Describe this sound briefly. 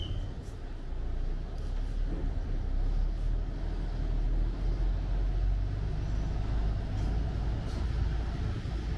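Chao Phraya express boat's engine running steadily with a deep rumble, over water rushing past the hull.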